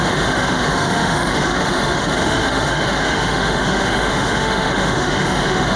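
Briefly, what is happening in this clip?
Tractor engine running steadily at an even pitch and level throughout.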